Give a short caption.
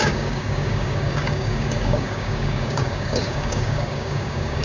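Chunks of raw meat being put by hand into a stainless steel pot of hot water: a series of sharp knocks.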